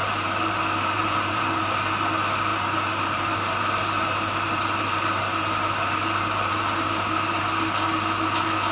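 Electric meat grinder's motor running with a steady hum as chunks of raw meat are fed through and minced.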